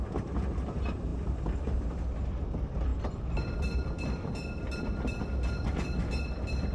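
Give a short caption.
Narrow-gauge park railway train riding along, a steady rumble with wheels clattering over the rail joints.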